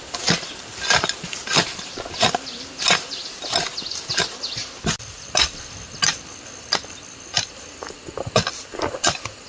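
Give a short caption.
Hand hoe blade chopping into loose, dry soil.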